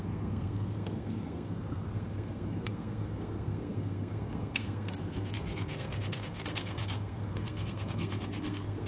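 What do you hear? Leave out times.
A small sanding block rubbed rapidly back and forth on a model car's body shell. It starts with a few light handling clicks.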